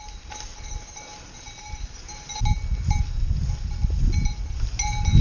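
Cowbells on a small herd of walking heifers clanking irregularly, each strike a bright metallic ring. Low rustling noise rises about halfway in.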